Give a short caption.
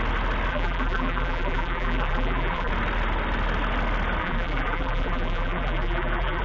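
Massey Ferguson 135's 2.5-litre three-cylinder diesel engine running steadily under load as the tractor pulls a two-furrow mounted plough through the soil.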